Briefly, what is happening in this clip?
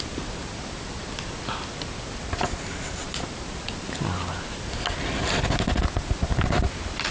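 Sparse small clicks and taps from hands and a screwdriver working on a netbook's plastic screen bezel and display panel.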